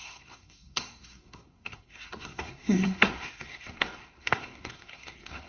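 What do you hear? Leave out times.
Handling paper money and a ring-bound cash binder: bills and plastic pockets rustling and pages being turned, with a run of light clicks and taps.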